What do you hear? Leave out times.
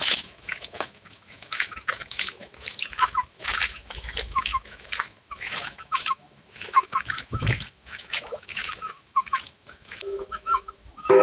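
A hand rubbing turmeric and salt into raw cut snakehead fish pieces in a wicker basket: irregular wet squelches and light crackly clicks as the pieces are turned and pressed.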